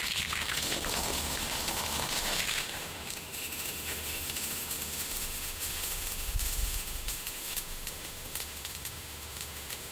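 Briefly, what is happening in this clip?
Water from a garden hose pouring into a galvanized steel stock tank, a steady splashing hiss.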